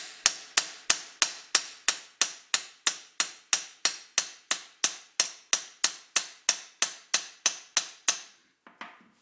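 Hammer tapping a steel punch (a cut-off 19 mm Allen wrench) to drive the old wooden handle out of an axe head's eye. A steady run of sharp metallic strikes with a high ring, about three a second, stops a little over a second before the end.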